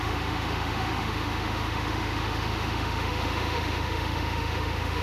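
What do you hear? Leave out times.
Sonalika DI 740 tractor's diesel engine running while it moves a trolley loaded with soil, revving up and easing off several times.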